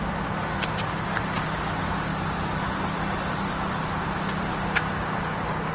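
Freight train of double-stack container cars rolling slowly past: a steady rumble of wheels on rail with a low hum and a few faint, sharp clicks.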